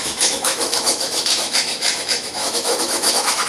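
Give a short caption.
Hand file rasping back and forth over the hard plastic lid of a case, filing the moulded ribs down flat. The strokes are rapid and continuous.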